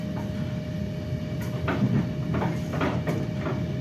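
RA2 railbus heard from inside the passenger car while under way: a steady low rumble with a constant hum, and a few knocks and clunks from the running gear, a sharp one at the start and several from about two seconds in.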